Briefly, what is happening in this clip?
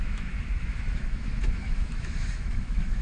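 Strong wind buffeting the microphone in a heavy, unsteady rumble, over the hiss of water rushing and splashing along the hull of a Cal 40 sailboat heeled and sailing fast through choppy seas.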